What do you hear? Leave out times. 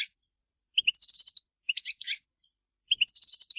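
European goldfinch singing.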